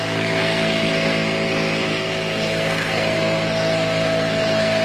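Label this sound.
pressure washer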